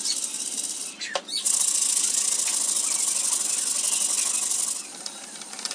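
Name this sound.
sandpaper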